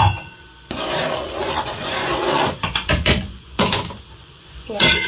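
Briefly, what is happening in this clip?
A metal spoon clanking and scraping in a large aluminium pot as stew is stirred.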